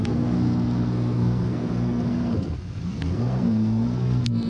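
Yamaha FX HO jet ski's four-stroke engine running steadily at low speed. Its pitch dips and climbs back about three seconds in, and there is a single sharp click near the end.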